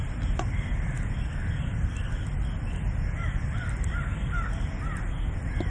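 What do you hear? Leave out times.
Birds calling repeatedly over a steady low outdoor rumble, with a few light clicks of a plastic spoon against a stainless steel plate as mayonnaise is spread.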